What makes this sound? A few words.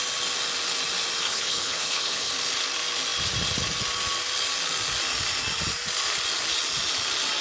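angle grinder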